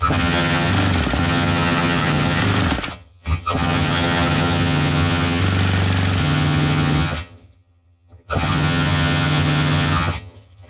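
Electric starter spinning over a Saito FA100 four-stroke glow engine in three steady bursts, the last one shorter. The engine never fires: fuel blows back into the tank instead of being drawn in, which the owner puts down to the valve timing being off.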